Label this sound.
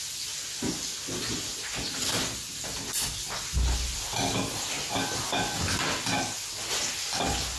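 spoon on bowl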